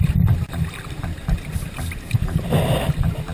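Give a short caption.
Shallow sea water sloshing and gurgling around a camera's waterproof housing held at the waterline, with a few knocks and splashes.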